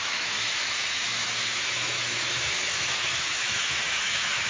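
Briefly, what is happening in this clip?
HO-scale Lima model diesel locomotive (DSB Class MZ) and its passenger cars running on the layout's track.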